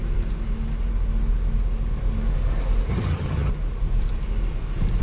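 Cab noise of an Ashok Leyland 1214 truck on the move: a steady diesel engine drone and road rumble, heard from inside the cab.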